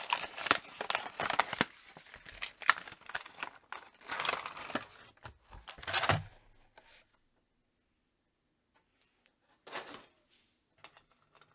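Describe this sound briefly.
Clear plastic blister being ripped off a cardboard action-figure card and handled.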